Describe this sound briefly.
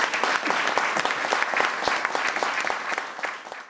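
Audience applauding.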